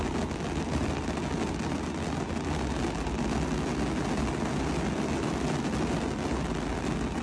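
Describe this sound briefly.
Fireworks display at full barrage: many shells bursting so close together that they merge into one continuous rumble.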